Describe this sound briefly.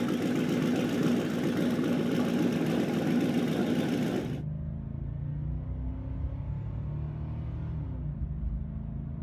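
GM Vortec 8100 8.1-litre V8 running. First it runs on an engine stand.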